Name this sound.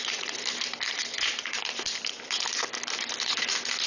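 wrapper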